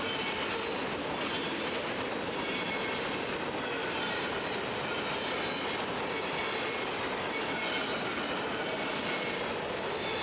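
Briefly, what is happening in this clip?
Norfolk Southern freight train of flatcars loaded with trash containers rolling steadily past. The wheels make a continuous rumble on the rails, with clickety-clack at the rail joints and a faint high wheel squeal.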